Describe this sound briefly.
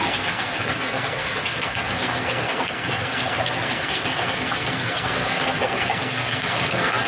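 Chicken curry gravy bubbling and sizzling in a kadai on a gas flame as it cooks down to thicken, with a few louder pops and spatters.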